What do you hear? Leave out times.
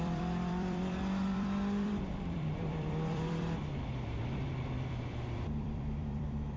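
Car engine heard from inside a stripped, roll-caged cabin, revving up through the gears.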